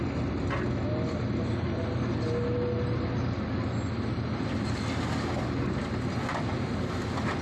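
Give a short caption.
Diesel dump truck engines running steadily, with a few sharp knocks and clanks from the machinery.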